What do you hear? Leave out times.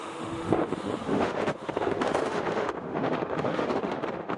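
Wind buffeting the microphone in uneven gusts.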